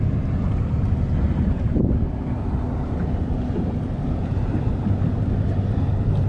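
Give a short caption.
Small fishing boat's outboard motor running steadily, a constant low hum, with wind buffeting the microphone.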